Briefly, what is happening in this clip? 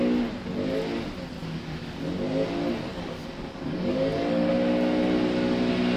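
Leaf blower revving up and down with the throttle, its pitch falling and swinging back up.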